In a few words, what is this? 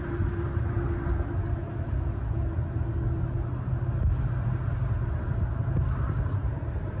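vehicle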